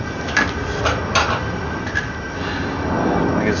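A hot 1075 carbon-steel blade held in tongs during an edge quench in a galvanized bucket of quench oil: a few sharp clicks, three close together about a second in, over a steady low hum.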